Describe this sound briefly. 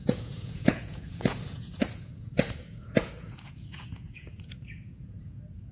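A run of about nineteen sharp clicks.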